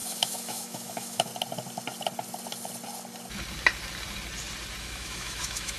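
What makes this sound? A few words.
frying pan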